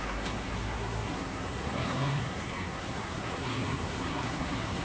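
Motor cargo barge's engine running steadily as the loaded barge passes close by, with water washing along its hull.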